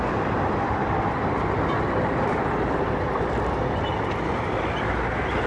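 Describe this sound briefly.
Road traffic.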